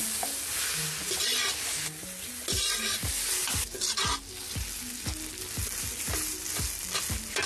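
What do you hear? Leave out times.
Perforated steel spatula stirring and scraping mashed potato into a frying onion and vegetable masala in an iron kadai, with a steady sizzle underneath.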